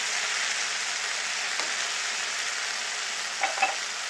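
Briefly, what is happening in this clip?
Fried onions with freshly added chili and spice paste and water sizzling and bubbling in hot oil in a frying pan.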